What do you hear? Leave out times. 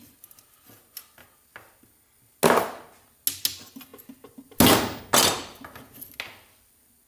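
Hammer blows on scrap copper, knocking at a stuck part to get it off.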